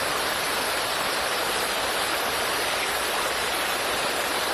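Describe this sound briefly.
Shallow stream water rushing and splashing over stones in a riffle below a waterfall, steady throughout.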